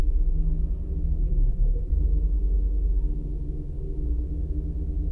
lstening to the highest lithuanian(built entirely from stone) church's waterpipe. very low frequencies!